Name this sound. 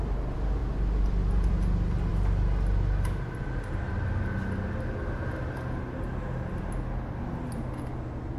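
mechanical hum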